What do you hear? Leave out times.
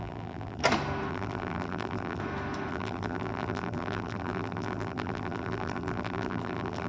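Canon Pixma G2010 inkjet printer running a print-head cleaning cycle.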